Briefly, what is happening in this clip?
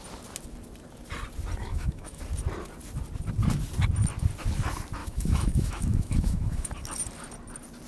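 Two dogs playing in snow.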